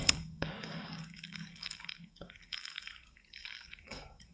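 Chopsticks stirring and lifting sauced instant noodles in a bowl: soft, wet squishes and small clicks, with a louder burst at the very start.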